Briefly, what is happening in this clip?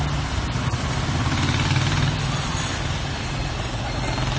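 Night street noise: a steady low rumble, with a few brief louder swells of noise.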